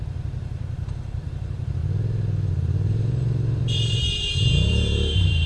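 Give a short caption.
Yamaha MT-07's parallel-twin engine idling steadily.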